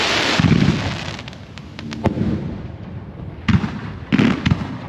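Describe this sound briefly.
Fireworks and firecrackers going off in repeated dense volleys of rapid bangs and crackling.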